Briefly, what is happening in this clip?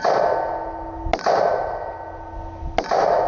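Three gunshots.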